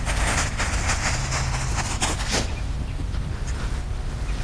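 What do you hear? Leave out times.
Shredded wood mulch pouring out of a bag onto a pile, a rustling hiss that comes in two spells, with scattered clicks and knocks.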